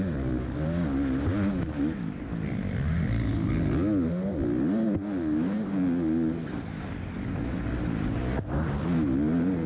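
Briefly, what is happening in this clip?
KTM 350 XC-F four-stroke dirt bike engine, heard from the rider's helmet, revving hard and dropping again over and over as the throttle is worked through the trail.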